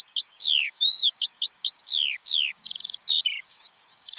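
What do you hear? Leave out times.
Birds chirping and singing: a quick, dense string of short whistled notes, many sweeping down in pitch.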